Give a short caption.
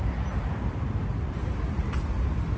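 Steady road traffic on a wide multi-lane city avenue, engines and tyres running.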